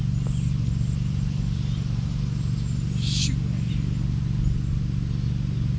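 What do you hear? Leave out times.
Steady low outdoor rumble.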